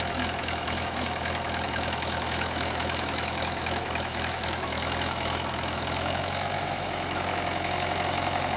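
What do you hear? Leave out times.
Engine of a 1959 International BTD6 Drott crawler track loader running steadily while the machine pushes snow with its bucket.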